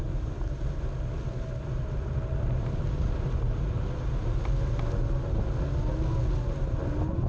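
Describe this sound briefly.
Onewheel electric board's hub motor whining, its pitch slowly rising and falling as the speed changes. Under it runs a steady rumble of the tyre rolling over grass and wind on the microphone.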